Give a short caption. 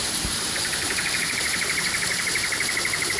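Steady rush of a small creek flowing over rocks.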